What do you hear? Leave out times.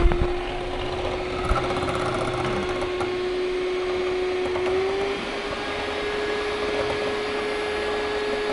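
Anex electric hand mixer running steadily with a whine, its beaters whisking eggs in a glass bowl.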